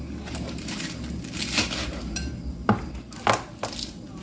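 Kitchen dishes and utensils being handled, giving about five sharp clinks and knocks, mostly in the second half, as food is put into a bowl. A low steady hum runs underneath.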